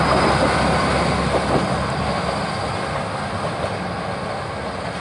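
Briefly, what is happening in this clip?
Two-car Tsugaru Railway diesel railcar set passing close: the diesel engine hum grows louder as it approaches, the wheels clack over the rail joints as it goes by, and the sound fades as it moves away.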